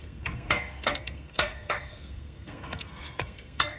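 Hand socket ratchet with an extension clicking in short, irregular runs while turning a bolt on a boat trailer's bunk bracket, with a few sharper metal clicks.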